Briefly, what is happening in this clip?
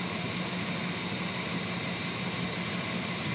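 GMC pickup truck engine idling steadily, heard close up in the open engine bay.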